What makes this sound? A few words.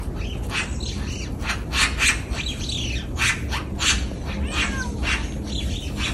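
birds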